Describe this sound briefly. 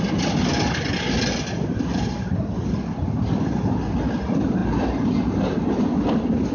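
CSX freight train's boxcars and gondolas rolling past, steel wheels clicking and knocking over the rail joints under a rumble.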